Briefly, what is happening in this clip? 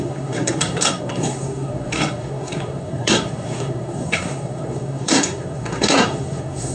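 Wooden toy train cars and track pieces clacking and knocking as a child handles them on a train table, in irregular clicks and taps, a few of them a little longer.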